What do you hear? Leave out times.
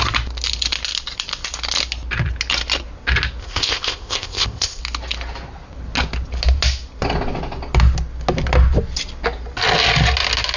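Close-up clicking and tapping of small dry hamster treats and plastic packaging being handled: tongs picking out pieces and dropping them into a plastic zip bag, plastic bags rustling.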